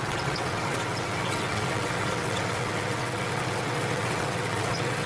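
The engine of an old farm truck running steadily as it drives, heard from inside the cab.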